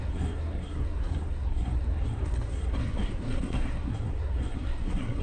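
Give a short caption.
Steady low rumble heard from inside the passenger cabin of an ET122 diesel railcar: its Komatsu SA6D140HE-2 six-cylinder diesel engine and running gear.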